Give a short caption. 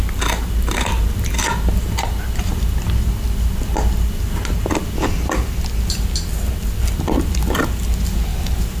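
Dog gnawing on a hard chew bone.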